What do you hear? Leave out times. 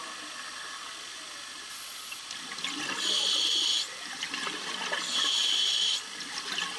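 An underwater diver breathing through a regulator: a sharp hiss alternates with a bubbling rush.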